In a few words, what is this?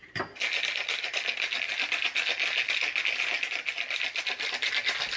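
cocktail shaker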